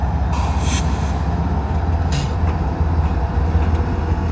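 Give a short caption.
Two CSX diesel freight locomotives, a GE ES40DC leading and an EMD GP40-3 trailing, running past close by with a steady low engine rumble.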